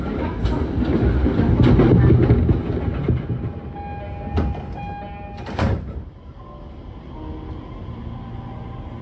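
Electric local train running on the rails, with sharp clacks over the rail joints and a short steady whine about three and a half seconds in. The running noise drops suddenly about six seconds in to a quieter, steady rumble.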